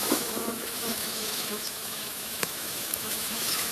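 A flying insect buzzing close by with a faint, steady hum. A single brief click comes about two and a half seconds in.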